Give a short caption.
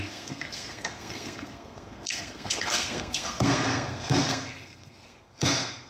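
Hands tearing and pulling apart roast pig's head meat and skin on a plate, with sharp clicks and knocks against the plate and close-up mouth and chewing noises.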